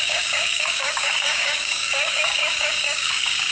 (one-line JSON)
{"title": "顏氏牧場, 埔里鎮桃米里, Taiwan - Frogs and Insects sounds", "date": "2016-06-07 19:15:00", "description": "Frogs chirping, Insects called\nZoom H2n MS+XY", "latitude": "23.93", "longitude": "120.91", "altitude": "701", "timezone": "Asia/Taipei"}